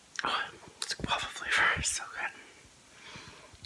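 A woman whispering: a couple of seconds of breathy, unvoiced words, then quiet.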